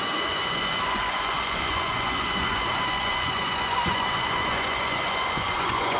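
O gauge model locomotive running along its garden track, heard from on board: a steady high whine from its motor and gearing over a constant rumble of wheels on the rails.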